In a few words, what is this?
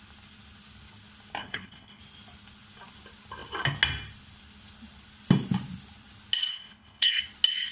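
frying pan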